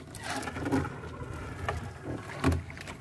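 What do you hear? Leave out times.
Wet trammel net being hauled in by hand over a small fishing boat's side: irregular splashing and rustling of net and water, with a few knocks.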